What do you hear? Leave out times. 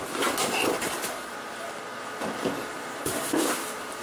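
Cardboard shipping box being opened and handled: flaps rustling and scraping, with irregular knocks and taps of cardboard on a wooden tabletop.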